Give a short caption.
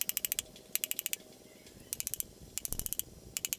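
Small carving chisel struck with a wooden mallet, cutting into a wooden relief panel.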